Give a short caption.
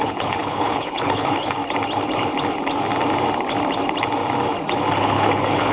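Electric radio-controlled car running across a hard floor, its motor and gears whining up and down in pitch over steady tyre and drive noise.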